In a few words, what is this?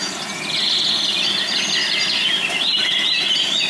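songbird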